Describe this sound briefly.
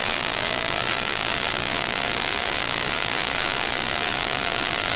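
Steady hiss, with a faint whine from a small robot's DC gear motors, driven by HB-25 motor controllers, that rises and falls gently in pitch as it turns in place.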